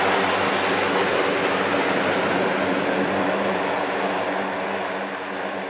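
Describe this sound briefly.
A Royal Australian Air Force C-130J Hercules's four Rolls-Royce AE 2100 turboprop engines running, with a steady propeller drone and hum over a broad roar.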